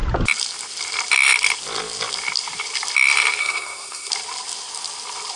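Underwater audio from a camera rigged on a fishing line as it is reeled up: a faint hiss with two sharp clicks about two seconds apart. It opens with a moment of wind noise on the microphone above the water, then cuts suddenly.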